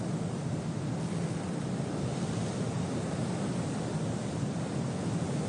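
A steady rushing noise, like wind or surf, holding an even level throughout.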